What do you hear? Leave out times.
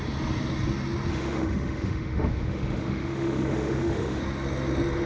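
John Deere 1025R subcompact tractor's three-cylinder diesel engine running steadily under working load, its pitch shifting a little now and then.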